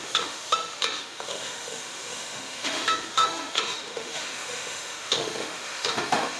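Shallots, garlic and chillies sizzling in oil in a carbon-steel wok over a gas flame, while a metal ladle stirs and scrapes them. The ladle knocks against the wok repeatedly over a steady frying hiss.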